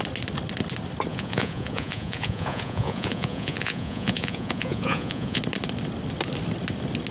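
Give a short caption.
Metal spoon clinking and scraping against a tin-can cooking pot as goulash is spooned out: many sharp, irregular clicks over a faint steady hiss.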